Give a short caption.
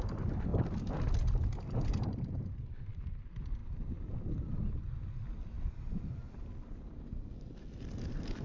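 Mountain bike ridden fast down a dirt forest trail: wind buffeting the microphone over the rumble of knobby tyres on the dirt and rattling of the bike over bumps. It grows louder and quieter in stretches.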